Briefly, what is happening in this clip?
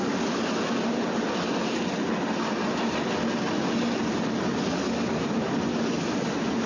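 Multi-chime air horn on three Union Pacific diesel locomotives sounding two long blasts, a short one and a final blast: the long-long-short-long signal for a grade crossing.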